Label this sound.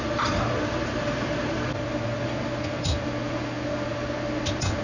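hammer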